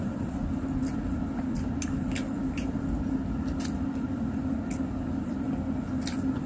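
A person eating quietly by hand: a sharp tap right at the start, then scattered faint clicks of chewing and of food being picked from plates, over a steady low hum.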